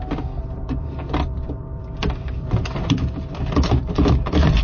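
Irregular knocks, clicks and clatters of a bilge blower and tools being handled and worked loose, heaviest near the end, over a faint steady hum.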